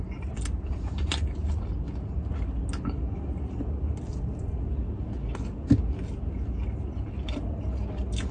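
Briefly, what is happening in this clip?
Someone eating Panda Express takeout in a car: scattered clicks and taps of a utensil and the food container, with chewing, over the car's low steady hum.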